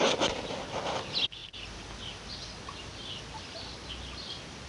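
Small birds chirping now and then in the background, with a short rustle ending in a sharp click about half a second in.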